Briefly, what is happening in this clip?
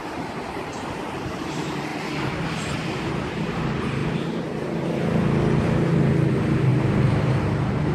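Sydney Trains Millennium (M-set) double-deck electric train rolling along the platform.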